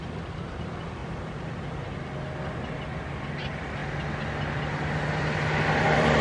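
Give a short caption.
A motor vehicle passes close by.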